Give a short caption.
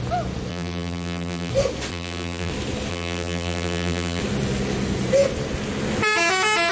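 Heavy truck engine running as vehicles pass slowly on a wet road, with several short horn toots.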